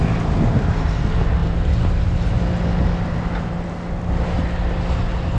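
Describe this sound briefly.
A motor vehicle's engine.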